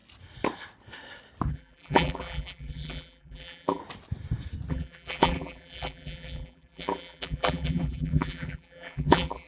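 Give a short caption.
Tennis rally on a clay court.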